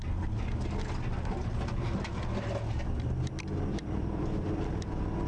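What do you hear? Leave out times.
GMC pickup truck driving over a rough dirt trail, heard from inside the cab: a loud low rumble, with the engine note stepping up and down as the revs change, and frequent knocks and rattles as the truck jolts over bumps.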